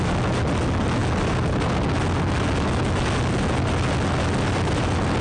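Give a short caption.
Motorcycle cruising at steady highway speed: a steady low engine drone under heavy wind rush buffeting the microphone.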